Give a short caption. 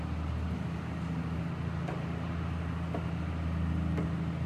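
Diesel engines of heavy demolition machinery, an excavator and dump trucks, running steadily and swelling in load for a while.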